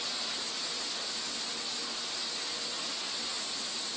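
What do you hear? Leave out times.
LHWS-1000 sawdust hammer crusher and its discharge fans running, a loud steady machine noise with a low hum under a strong high hiss.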